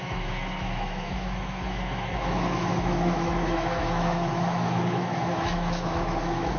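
Hand-held immersion blender running steadily, its motor whirring as it purees cooked pumpkin soup in a glass saucepan. The sound gets louder about two and a half seconds in.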